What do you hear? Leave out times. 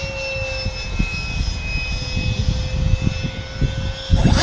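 Electric motor of a radio-controlled model airplane whining faintly overhead, its pitch slowly falling.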